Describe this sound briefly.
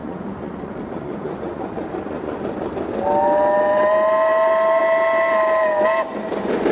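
Train approaching through the station with a steady rumble.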